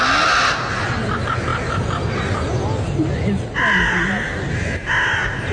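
A large flock of black birds calling all at once, a dense, loud chorus of overlapping cries with louder surges near the start, about four seconds in and again about five seconds in.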